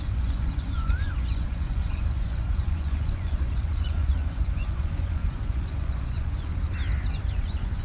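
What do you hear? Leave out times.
Birds calling over a steady low rumble.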